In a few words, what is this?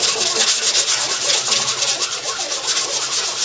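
sandpaper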